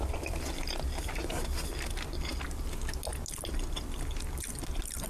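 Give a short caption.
Close-up chewing of a mouthful of sauce-covered cabbage roll, wet and soft, with many small mouth clicks scattered throughout.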